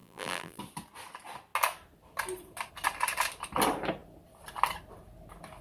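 Irregular small clicks and taps of a plastic battery toy train and a small screwdriver being handled and set down on a wooden worktop, as the train is opened up to get at its batteries.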